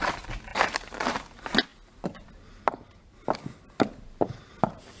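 Footsteps on cobblestones: a gritty scuffing at first, then sharp, evenly paced steps about two a second.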